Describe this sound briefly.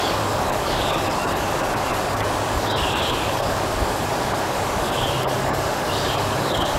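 Woodland ambience.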